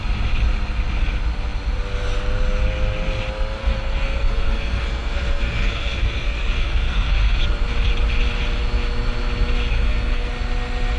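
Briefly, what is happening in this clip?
Peugeot 103 moped's 50cc single-cylinder two-stroke engine running on the move, its pitch rising and falling gently with speed, under heavy wind noise on the microphone.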